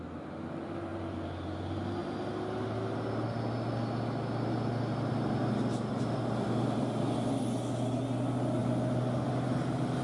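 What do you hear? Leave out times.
Heavy diesel trucks running past.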